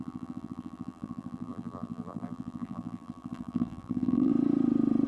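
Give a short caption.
Motorcycle engine running with a rapid, even pulsing.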